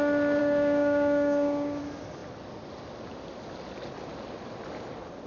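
Boat horn sounding one long steady blast of about two seconds, then fading, over the rush of water and wind.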